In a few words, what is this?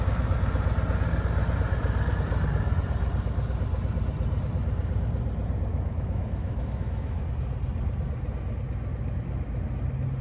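motorcycle engine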